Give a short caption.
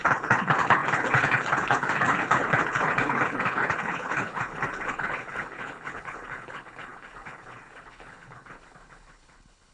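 Audience applause.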